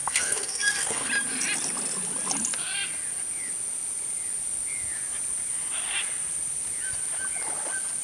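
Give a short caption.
Tropical forest ambience: many birds calling in short repeated chirps over a steady high insect drone.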